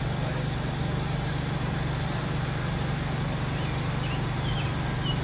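Steady low hum of distant city traffic, with a few faint high chirps near the end.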